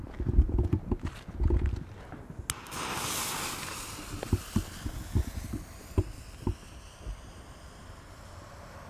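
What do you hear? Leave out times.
30 mm single-shot firework shells (Bombenrohre) going off. Several sharp, loud bangs.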